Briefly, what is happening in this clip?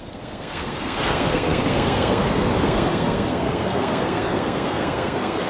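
Ocean surf on a beach, a steady rush of breaking waves.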